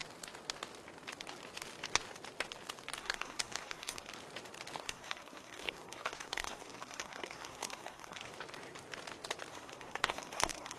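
Open campfire crackling, with a steady hiss and dense sharp pops. The loudest pops come about two seconds in and again near the end.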